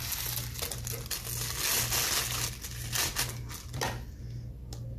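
Plastic bubble wrap crinkling and rustling as it is pulled off a camera lens, with a single sharp knock about four seconds in, after which the crinkling stops.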